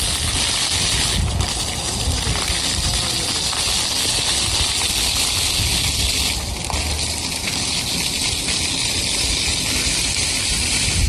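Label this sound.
fountain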